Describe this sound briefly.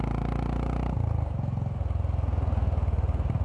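Honda H'ness CB350 single-cylinder engine and exhaust on the move. The engine note pulls, eases off and steps up and down several times, with brief dips between.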